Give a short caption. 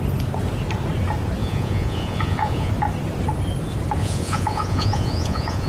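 Water buffalo cropping grass: scattered soft clicks of tearing and chewing.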